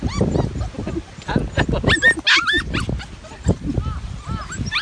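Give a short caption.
Medium poodle puppies whining and yipping: a continual stream of short, high-pitched rising and falling cries.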